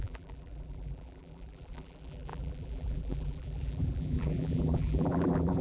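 Wind buffeting the camcorder's microphone, a low rumbling rush that grows louder over the last two seconds, with a sharp click near the end.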